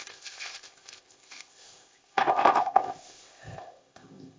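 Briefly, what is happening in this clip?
A string of separate handling sounds.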